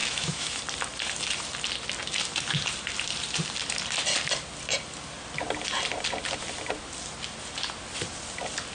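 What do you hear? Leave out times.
Rubber-gloved hands squeezing and folding salted napa cabbage leaves around wet red-pepper kimchi filling: soft wet squishing and leaf crinkling in short, irregular clicks.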